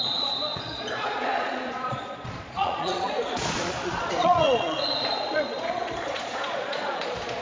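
Indoor volleyball rally on a hardwood gym court: sneakers squeaking on the floor, sharp thumps of the ball being hit, and players calling out, all echoing in the hall. A short burst of louder noise comes about three seconds in.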